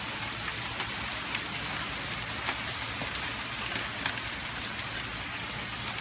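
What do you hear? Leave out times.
Steady rain falling, with many single drops ticking sharply close by.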